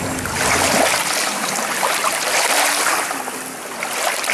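Small waves lapping and washing on a pebbly shoreline, swelling and fading every second or two, with faint voices in the background.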